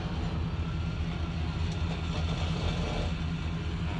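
Electric motor of a power-folding rear bench seat running with a steady low hum as the bench reclines flat into a bed.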